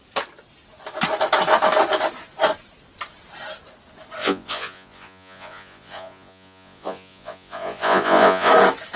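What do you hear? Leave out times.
Steel trowel working cement plaster mortar onto a brick wall: stretches of rough scraping broken by many short, sharp knocks and slaps.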